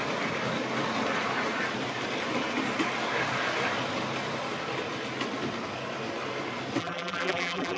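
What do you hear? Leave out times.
An OO gauge model train of coaches on metal wheels rolling past close by on sectional track.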